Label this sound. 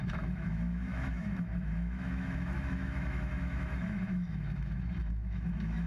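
UTV engine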